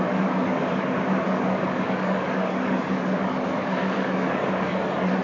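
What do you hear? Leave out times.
A formation of many helicopters flying over, their rotors and engines blending into one steady drone with a low hum.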